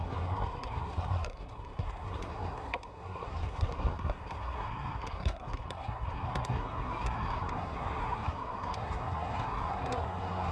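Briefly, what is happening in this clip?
Wind rushing and buffeting over the microphone of a camera on a moving road bicycle, a steady low rumble with frequent short thumps, mixed with road noise from motor traffic going by.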